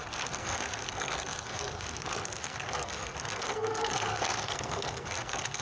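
Plastic bag crinkling and rustling steadily as hands knead batter inside it, many small crackles throughout.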